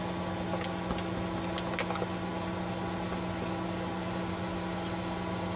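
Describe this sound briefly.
Steady low electrical hum.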